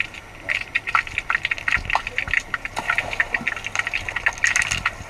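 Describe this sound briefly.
Underwater pool sound heard from a submerged GoPro: a dense run of small clicks and crackles.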